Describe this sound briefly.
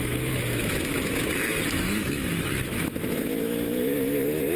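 KTM 300 EXC single-cylinder two-stroke dirt-bike engine under hard riding, its pitch repeatedly climbing and dropping back as the throttle is opened and closed.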